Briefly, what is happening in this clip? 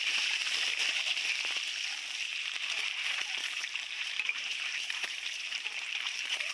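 Hard-boiled eggs frying in hot oil in a steel wok.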